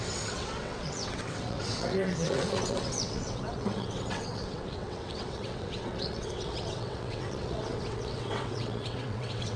mono-atmo-smkh60
mono fisherman village
fisherman, village, mono